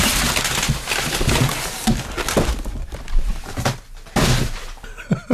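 Packing paper rustling as items are taken out of a box, with a few dull thunks as things are handled and set down.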